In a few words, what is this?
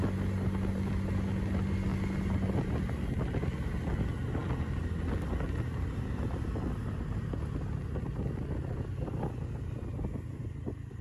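motorcycle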